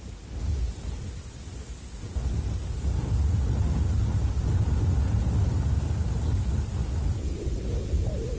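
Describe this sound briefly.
Wind buffeting the microphone outdoors.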